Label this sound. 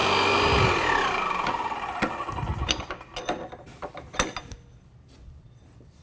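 hydraulic pump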